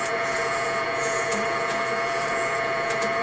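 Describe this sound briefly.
Steady electrical hum with a constant high whine from a sewer inspection camera rig while its camera is pulled back through the line.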